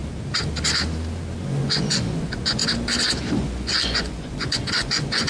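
Felt-tip marker writing on paper: short, scratchy strokes in three quick groups as words are written out.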